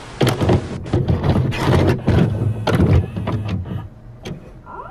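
Video cassette recorder loading and starting a VHS tape: a run of mechanical clicks and clunks with motor whirring, then a rising whine near the end that settles into a steady tone as playback starts.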